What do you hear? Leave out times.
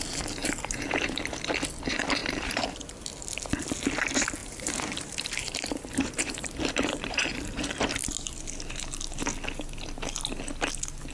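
Close-miked chewing and biting of pizza.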